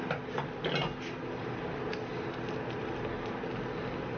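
Wooden chopsticks clicking and scraping against a nonstick wok while stirring a pan of instant noodles. A few sharp clicks come in the first second or two, over a steady hum.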